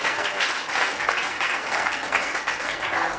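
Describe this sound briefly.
A congregation applauding: many people clapping together, steady throughout.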